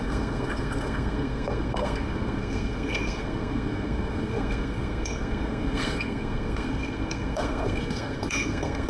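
A metal fork stirring batter in a mug, faint, with a few light clicks of the fork against the mug's side scattered through.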